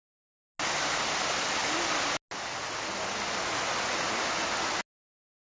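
Fountain jets and water cascading into the basins, a steady rushing hiss. It starts abruptly about half a second in, drops out for an instant midway, and cuts off abruptly near the end.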